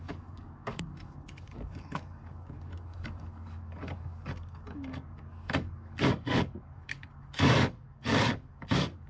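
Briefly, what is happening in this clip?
Plastic radiator fan shroud pieces being handled and fitted in an engine bay: scattered clicks and light knocks.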